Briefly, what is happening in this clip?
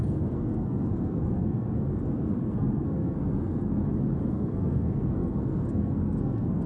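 Steady low road rumble inside the cabin of a car moving along a highway, from the tyres and engine.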